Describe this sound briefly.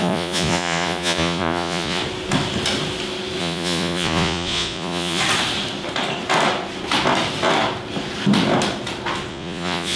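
Hands kneading a large mass of dough on a tabletop: irregular slaps, thumps and squelches as it is pressed and folded.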